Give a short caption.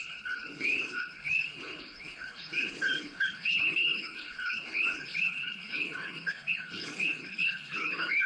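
Dense chorus of short, high, rising chirps from birds and frogs.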